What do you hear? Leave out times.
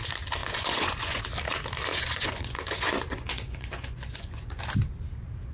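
Wrapper of a Panini Hoops basketball card pack being crinkled and torn open, a long run of irregular crackles.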